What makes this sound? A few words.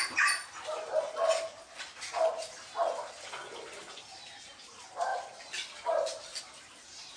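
kitten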